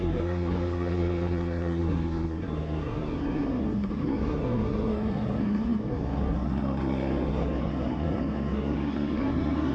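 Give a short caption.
Yamaha R3's 321 cc parallel-twin engine running hard, heard from on board while lapping a race track. The engine note climbs slowly.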